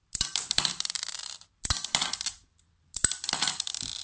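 LEGO Technic gatling gun firing single shots: three sharp clicks about a second and a half apart, each followed by about a second of clattering as small plastic LEGO pieces bounce and scatter across a wooden floor.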